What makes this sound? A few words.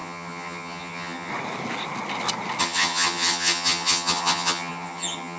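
clatter stick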